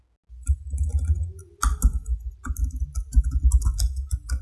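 Computer keyboard keys clicking in irregular runs as a line of code is typed.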